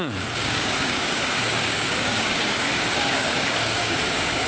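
Fountain jets spraying and falling back into a shallow pool: a steady rush of splashing water. A short sound falling in pitch, like a voice, comes right at the start, and faint voices are heard in the background.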